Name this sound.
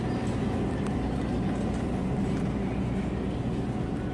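shopping cart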